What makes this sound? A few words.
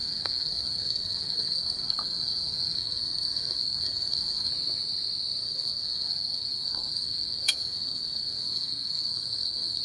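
insects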